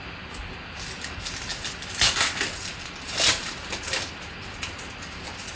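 Foil trading-card pack wrapper being torn open and crinkled by hand, in a run of crackling rips with the two loudest about two and a half and three and a half seconds in.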